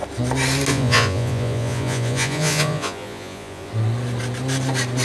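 Kitchen knife slicing through a tomato and clicking against a plastic cutting board: a few sharp clicks, loudest about half a second in, and a cluster near the end. Under them runs a low, held tune that steps between a few notes.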